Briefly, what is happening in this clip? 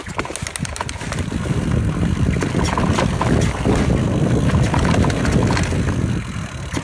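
Wind buffeting a chest-mounted phone's microphone on a fast mountain-bike descent, with tyres running over dirt and frequent clicks and rattles from a Canyon Spectral full-suspension mountain bike over bumps.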